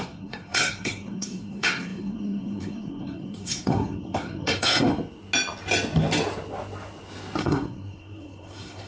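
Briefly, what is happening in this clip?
Metal spoons, knives and forks clinking and scraping against ceramic plates and a bowl during a meal, with plates being handled and set down on the table: a dozen or so sharp, irregular clinks.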